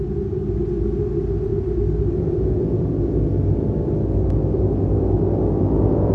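A low, steady rumbling drone that slowly swells in loudness.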